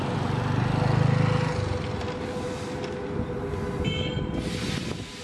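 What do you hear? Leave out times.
SS8 electric locomotive and its passenger coaches running past with a rumble.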